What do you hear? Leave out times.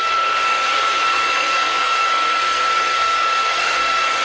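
Tilting vacuum mixing machine running its blending agitator and high-speed homogenizer.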